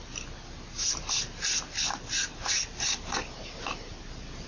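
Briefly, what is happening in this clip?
Rubber cone lens tool being twisted against a threaded metal lens ring to unscrew it: a few isolated scuffs.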